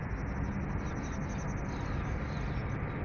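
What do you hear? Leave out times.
Small birds chirping.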